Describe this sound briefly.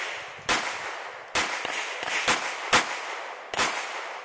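Handgun shots fired in quick strings of two and three with short pauses between, each shot trailing off in a long echo.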